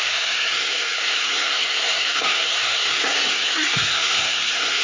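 Chopped flat beans sizzling steadily in hot oil in a metal pot while a metal spoon stirs in turmeric, with a few short knocks and scrapes of the spoon against the pot in the middle seconds.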